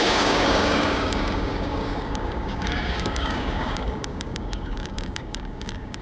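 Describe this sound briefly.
Steady road and engine rumble of a moving car, with many faint sharp ticks.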